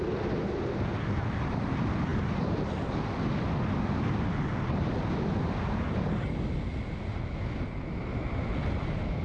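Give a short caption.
Sea-Doo RXP 215 personal watercraft running hard at high speed, its engine and jet drive buried in a loud rush of wind and water on the bow-mounted camera's microphone.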